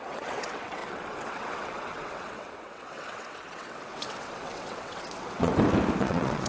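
Steady hiss of rain, with a sudden low rumble of thunder about five and a half seconds in that fades away.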